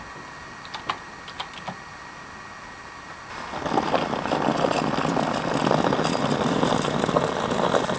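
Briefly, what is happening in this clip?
Keys clicking as someone types on a computer keyboard.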